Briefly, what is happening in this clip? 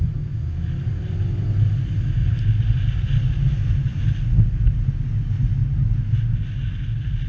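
A car driving on city streets: a steady low rumble of engine and road noise.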